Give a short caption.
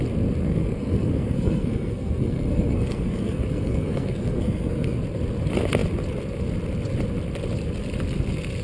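Steady low rush of wind on a GoPro's microphone as a bicycle rolls fast along an asphalt road, with tyre noise mixed in. One brief click comes late on.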